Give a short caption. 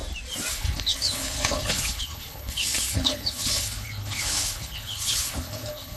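Metal shovels scraping and digging into dry, packed dirt in irregular strokes.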